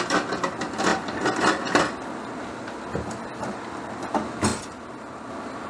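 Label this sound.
kitchen utensils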